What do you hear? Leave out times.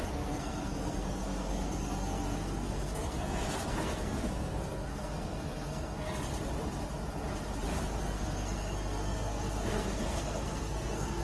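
Scania N230UD double-decker bus heard from inside the lower deck while under way: its diesel engine and drivetrain run with a steady low hum, mixed with road noise.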